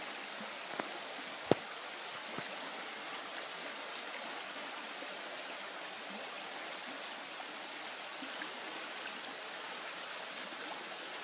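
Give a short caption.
Mattole River water flowing, a steady rush without a break, with a few faint ticks.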